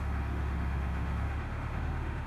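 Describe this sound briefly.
Diesel engine of a New Holland LB75B backhoe loader running steadily while it lifts a ditch bucket on a chain, its low drone swelling louder at a few points.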